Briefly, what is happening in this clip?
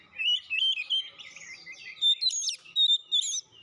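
Oriental magpie-robin singing: a steady run of loud, varied whistled phrases and chirps with only brief pauses.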